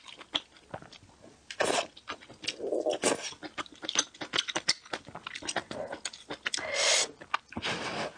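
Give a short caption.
Repeated loud slurping of thick potato noodles and spicy soup, short slurps at uneven intervals, with quieter chewing in between.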